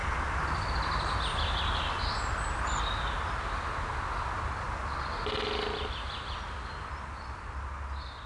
ratingen, frommeskothen, waldfriedhof 02
specht mittags, im hintergrund verkehrsgeräusche der autobahn 44
soundmap nrw:
social ambiences/ listen to the people - in & outdoor nearfield recordings